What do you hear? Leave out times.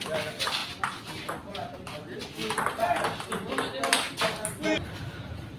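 Table tennis rallies: the ball clicking sharply off paddles and the table in quick runs of hits, with people talking nearby.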